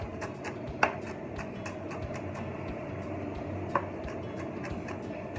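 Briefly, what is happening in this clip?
Chef's knife finely chopping onion on a wooden chopping board: a quick run of light knife taps on the board.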